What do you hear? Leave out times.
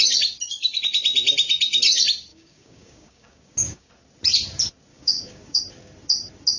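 Blue-crowned hanging parrot (Loriculus) calling.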